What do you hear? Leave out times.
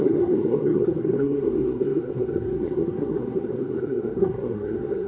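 Steady low underwater rumble with gurgling, picked up by a submerged camera beside divers in air-fed sea-walking helmets.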